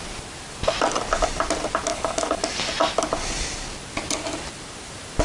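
Pencil tapping and scratching on plywood while marking through the holes of a steel bar held against the box: a quick, irregular run of light clicks for about three and a half seconds, then a single soft knock near the end.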